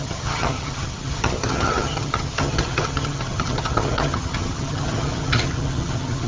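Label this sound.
makeup sponge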